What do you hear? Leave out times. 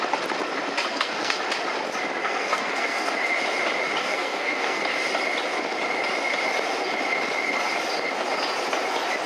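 Railway coach running on the track, heard from an open window: steady wheel clatter and rushing air.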